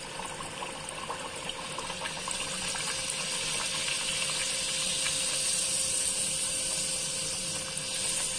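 Masala puri deep-frying in hot oil: a steady sizzling hiss with small crackles that grows slightly louder as it goes, over a faint steady hum.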